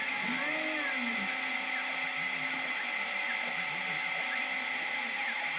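Stepper motors of a CNC 3018 engraver whining as they drive the laser head through an engraving, the pitch sliding up and down with each short move, over a steady high whine.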